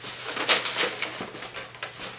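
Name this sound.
paper rustling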